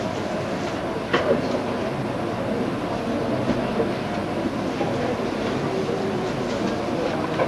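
Steady room noise picked up by a desk microphone, with a few light clicks and rustles from papers and a pen being handled at the table; the sharpest click comes about a second in.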